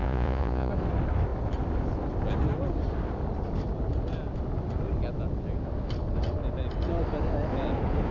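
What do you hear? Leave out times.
Wind buffeting an action camera's microphone in flight under a parasail: a steady, loud low rush, with scattered light clicks.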